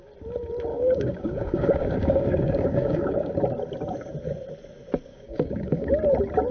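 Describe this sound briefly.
A diver breathing underwater through a regulator.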